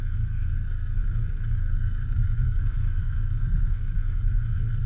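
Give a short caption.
Land Rover Discovery 300Tdi's 2.5-litre four-cylinder turbodiesel pulling the truck slowly along a rough, rocky green lane, a steady low rumble.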